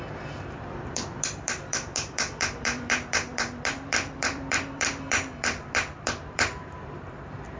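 Small hammer tapping a rough garnet held on a stone slab to break it: a quick, even run of about two dozen sharp light knocks, about four or five a second, starting about a second in and stopping near the end.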